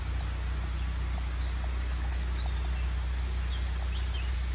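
Narrowboat engine running steadily at low revs, a constant low hum, with small birds chirping over it.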